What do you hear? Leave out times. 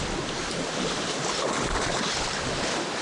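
Steady rush of a small rocky trout stream's flowing water.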